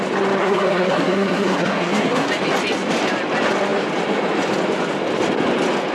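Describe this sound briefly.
San Francisco cable car rolling along its track.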